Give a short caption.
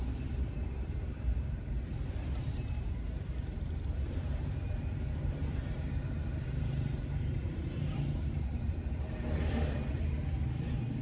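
Steady low rumble of a vehicle on the move, engine and road noise heard from the vehicle being driven.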